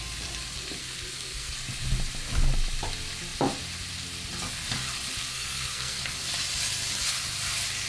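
Raw pork belly frying in hot oil with garlic and onion in a stainless steel pot, stirred with a silicone spatula: a steady sizzle that grows louder from about halfway through. A few loud knocks about two and a half seconds in as the pork goes in and the spatula hits the pot.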